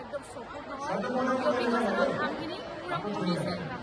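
Women's voices talking close to the microphone, with chatter from others around them.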